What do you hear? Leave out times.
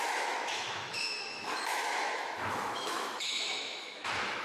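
Squash rally.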